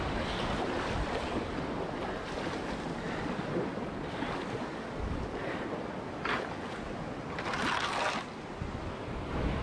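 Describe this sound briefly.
Whitewater rapids rushing steadily, heard close to the water.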